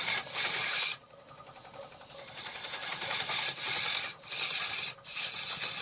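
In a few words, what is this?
wood lathe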